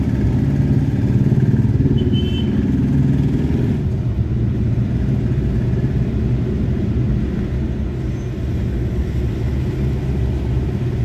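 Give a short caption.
Car driving on a city road, heard from inside the cabin: a steady low engine and tyre rumble.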